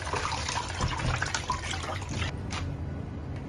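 Hands swishing and rubbing leafy greens in a plastic basin of water, with splashing and dripping; it stops about two and a half seconds in.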